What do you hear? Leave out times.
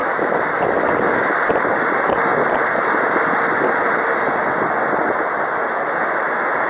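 Water rushing steadily along the hull of a moving tour boat.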